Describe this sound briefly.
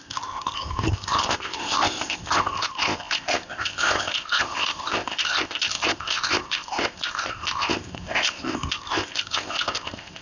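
Close-up mukbang eating sounds: a man chewing and crunching fried fish and raw carrot with his mouth near the microphone, a dense irregular run of short crunches and bites.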